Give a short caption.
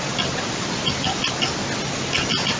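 Round bristle brush dabbing acrylic paint onto a hardboard panel to stipple dark foliage: faint, quick taps in runs of several at a time, with short pauses between runs.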